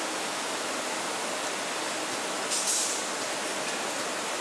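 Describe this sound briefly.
Steady factory-floor noise from automated injector assembly machinery.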